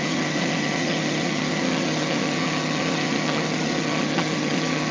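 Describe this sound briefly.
An engine running steadily at one constant speed, with a few faint taps now and then.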